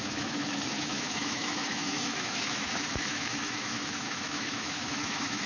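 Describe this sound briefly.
Sweet and sour sauce cooking in a wok and being stirred with a spatula, over a steady mechanical hum with an even hiss.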